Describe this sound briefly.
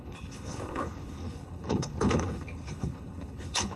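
Scattered sharp clicks and knocks of a metal side-step bracket and its bolts being handled and pulled off a van's underbody.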